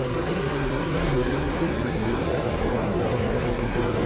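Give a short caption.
Linhai 500 ATV's single-cylinder four-stroke engine running under way, its pitch rising and falling with the throttle.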